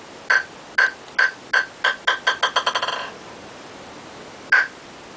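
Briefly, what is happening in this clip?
Table tennis ball bouncing on a Nittaku KCZ kevlar-carbon blade.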